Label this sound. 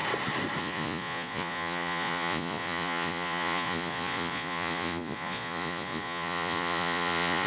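blower fan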